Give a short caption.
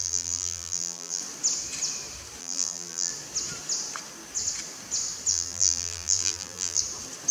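A bird calling over and over.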